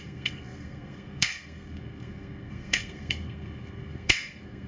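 Benjamin HB22 multi-pump pellet pistol being pumped: four sharp clicks about a second and a half apart, one per pump stroke, with two fainter clicks between them.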